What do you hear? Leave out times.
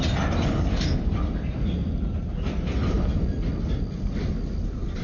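Freight train's covered hopper cars rolling slowly past: a low rumble of wheels on rail with many clanks and knocks from the wheels and couplers.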